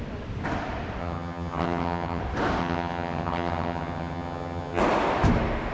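Padel rally: the ball is struck back and forth, giving dull thuds about once a second over steady crowd hubbub in a hall. The loudest pair of hits comes about four and a half seconds in.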